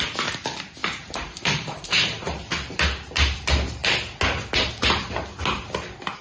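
Children's footsteps on a hard tiled floor: quick, uneven taps and slaps of small sneakers and flip-flops, about three a second.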